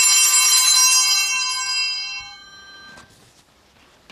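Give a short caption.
Altar bells rung steadily through the elevation of the chalice at the consecration of the Mass.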